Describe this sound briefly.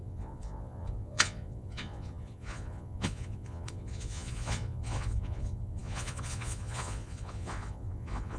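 Hand pruning shears snipping withered, dried-out hyacinth bean vines on a wire trellis.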